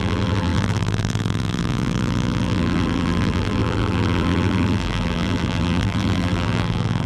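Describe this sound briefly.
Motorcycle engine running steadily at low speed, heard close up from the bike itself as it rides a dirt lane.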